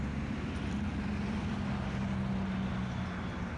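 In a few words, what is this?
excavator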